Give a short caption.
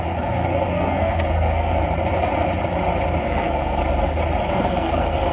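Tomshoo multifuel stove's pressurized burner burning 95% alcohol fed from a hand-pumped fuel bottle, with a steady even roar of the flame.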